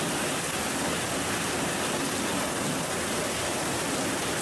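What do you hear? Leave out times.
Heavy rain pouring down in a steady, dense hiss, with no thunder.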